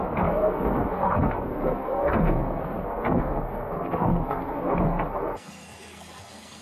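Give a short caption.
River water rushing and splashing around a canoe running a rapid, loud and choppy with dull slaps, muffled in the highs.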